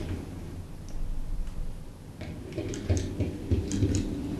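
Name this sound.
model locomotive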